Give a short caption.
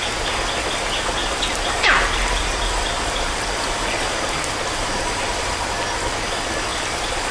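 Steady rushing of running water, like a small stream or water feature.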